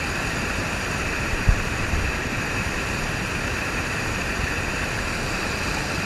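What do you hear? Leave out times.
Steady rushing of water through a shallow, rocky trout-stream riffle.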